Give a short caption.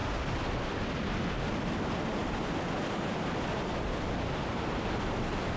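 Whitewater of a river rapid rushing in a steady, loud roar of water.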